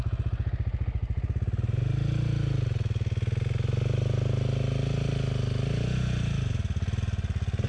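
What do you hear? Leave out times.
Enduro dirt bike engine idling steadily.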